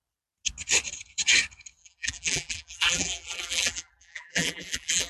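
Clip-on microphone being handled and fitted to a shirt, with cloth rubbing and scratching right against it in irregular bursts from about half a second in.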